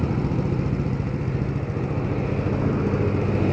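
A vehicle engine idling with a steady low hum, while cars pass on the road.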